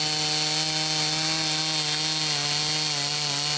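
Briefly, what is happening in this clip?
Makita EA5000P 50cc two-stroke chainsaw running at full throttle with a semi-chisel chain, cutting down through a stack of 4x4 posts. The engine note holds a steady pitch under the cutting load and is fairly quiet in the mix.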